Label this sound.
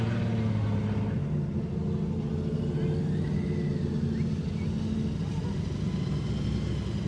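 car horn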